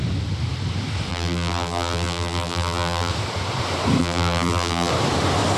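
Ocean surf breaking and foaming whitewater washing in over the shallows, with wind rumbling on the microphone.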